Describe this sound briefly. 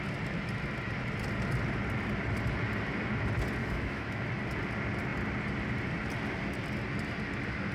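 Steady road and engine rumble of a moving car at cruising speed, heard from inside the vehicle.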